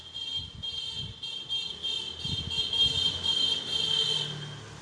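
A dog chewing grass up close, with irregular low crunching. Over it runs a loud, steady high-pitched whine that stops about four and a half seconds in.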